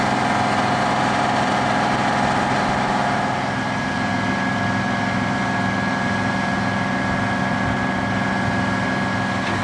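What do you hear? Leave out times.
Detroit Diesel engine of a 1981 GMC bucket truck running steadily while the aerial boom is worked.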